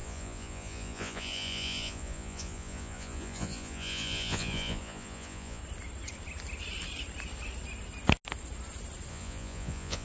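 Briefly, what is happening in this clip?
Crickets trilling steadily at a high pitch.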